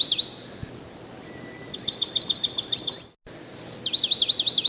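A bird chirping in quick runs of high, down-slurred notes, about eight a second. Each run is led by a short whistle, and the same phrase comes three times.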